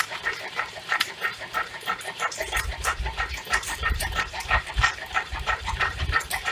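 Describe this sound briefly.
Mk2 Stirling engine generator running, its mechanism making a fast, even clatter.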